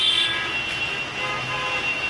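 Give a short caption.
Busy road traffic at a crowded intersection.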